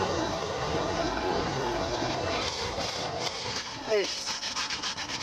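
Gritty scraping on sleet-crusted wooden deck boards: a fast rhythmic rasp that starts about two seconds in, over a steady mechanical hum.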